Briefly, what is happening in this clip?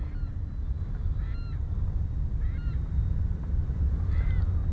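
Wind noise on the head-mounted microphone, growing steadily louder.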